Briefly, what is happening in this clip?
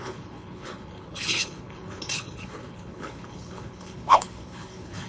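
Fork and spoon clinking and scraping on plates while eating, a handful of separate sharp clinks and short scrapes spread through.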